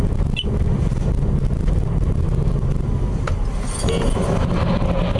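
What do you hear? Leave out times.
Car road and engine rumble heard from inside a moving car.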